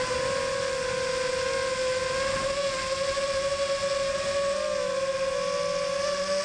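Steady electric motor and propeller whine of a radio-controlled FPV model, picked up by its onboard camera, with the pitch rising a little near the end.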